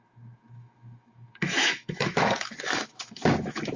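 A sealed hockey card box and its case packaging being handled. After a quiet start, a run of scraping and crinkling noises begins about one and a half seconds in.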